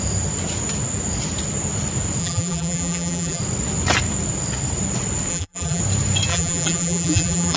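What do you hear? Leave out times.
Steel mason's trowel knocking on concrete hollow blocks to bed them in mortar. There are a few light knocks first.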